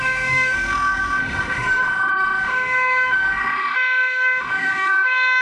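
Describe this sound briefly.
Dutch two-tone emergency sirens alternating between a high and a low note as an ambulance and a police car pass one after the other, two sirens at times sounding together out of step.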